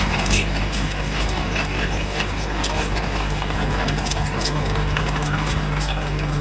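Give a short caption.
Komatsu D20A bulldozer's diesel engine running steadily under work, with constant metallic clanking and rattling.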